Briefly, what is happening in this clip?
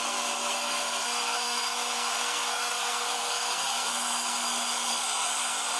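CNC-Step portal milling machine running its program, the spindle and cutter milling through a 4 mm hard PVC sheet. A steady, loud machine noise.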